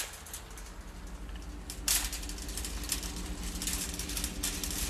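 A low, steady hum slowly growing louder, with spells of fast mechanical clicking and rattling over it at the start, about two seconds in, and again near the end.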